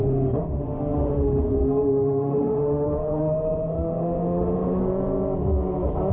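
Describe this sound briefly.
Kawasaki ZX-25R's 249 cc inline-four engine through a straight-pipe GP exhaust, ridden through the gears. The pitch climbs as the throttle opens and sinks as it eases off.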